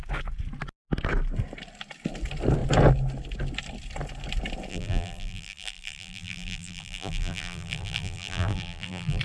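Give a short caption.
Water noise heard through an underwater camera housing as a spearfisher swims.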